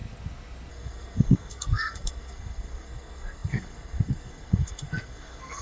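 Scattered soft clicks of a computer mouse every second or so, over a low steady hum.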